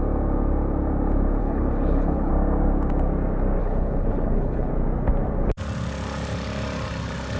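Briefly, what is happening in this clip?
Aprilia scooter's single-cylinder engine running steadily under way on a rough dirt track.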